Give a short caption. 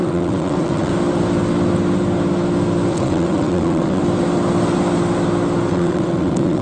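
Steady droning hum of a vessel's engine carried across open water.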